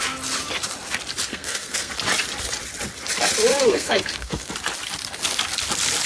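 Boots stepping in wet mud: a quiet, irregular scatter of small squelches and clicks.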